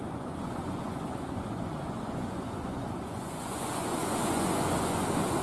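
Waves and surf rushing, with wind on the microphone; the rush gets louder and hissier about halfway through.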